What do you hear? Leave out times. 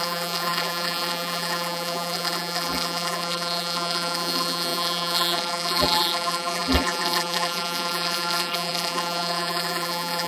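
Small benchtop metal lathe switched on.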